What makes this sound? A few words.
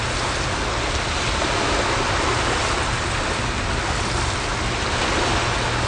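waves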